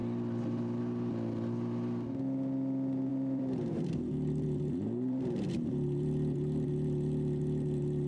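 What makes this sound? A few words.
car engine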